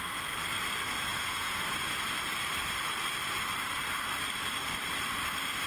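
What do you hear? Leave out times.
Jet ski engine speeding up.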